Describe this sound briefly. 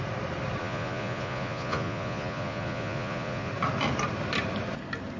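Home-kitchen cooking sounds. A stretch of water-like noise is broken by sharp clicks and knocks of utensils.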